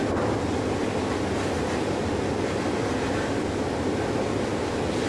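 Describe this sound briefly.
Steady rumbling room noise throughout.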